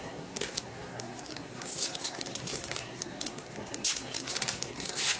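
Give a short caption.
Foil wrapper of a 2012-13 Upper Deck Black Diamond hockey card pack being torn open by hand.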